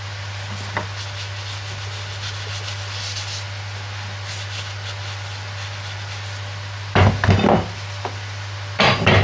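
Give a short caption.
Hammer taps and metallic knocks on steel as a worn ball bearing is knocked off a vintage Lister D engine's crankshaft held in a bench vise. A quick run of about seven light taps comes first.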